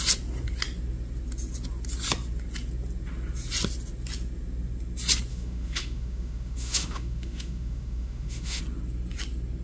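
Pokémon trading cards being slid one by one off a stack held in the hand, each card giving a short, faint swish about every one to two seconds, over a steady low hum of room tone.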